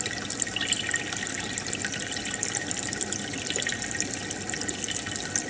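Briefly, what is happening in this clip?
Aquarium water bubbling and trickling steadily, with a dense run of small pops and splashes.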